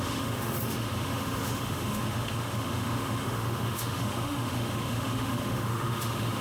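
Microdermabrasion machine's vacuum pump humming steadily as the suction handpiece works over the skin, with a few faint sharp ticks.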